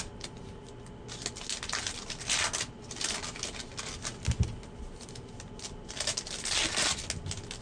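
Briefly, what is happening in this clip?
Foil Panini football card packs crinkling and tearing as they are opened by hand, in irregular bursts of rustling.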